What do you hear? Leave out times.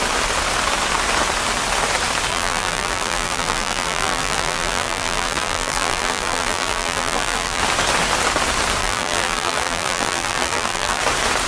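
Steady rain falling, a dense even patter of raindrops on the canopy overhead and the ground around.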